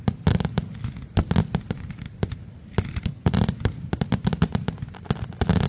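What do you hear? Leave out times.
Aerial firework shells bursting in a rapid barrage for a finale, dozens of sharp booms and bangs overlapping one another.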